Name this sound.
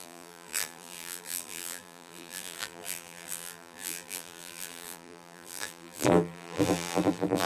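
packaging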